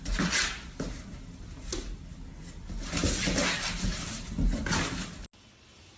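A puppy scrabbling at and climbing into a cardboard box: repeated knocks and scrapes on the cardboard, which cut off suddenly about a second before the end.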